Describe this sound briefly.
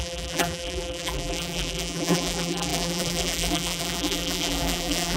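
OO gauge model locomotive running along the track, its small electric motor and gears whirring steadily, with a couple of sharp clicks from the wheels over rail joints or points.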